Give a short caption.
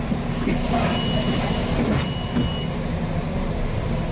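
Inside a Volvo B9TL double-decker bus on the move: its nine-litre straight-six diesel and the road noise make a steady drone, with frequent rattles and clicks from the bodywork and fittings.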